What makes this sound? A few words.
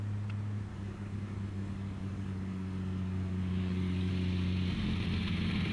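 car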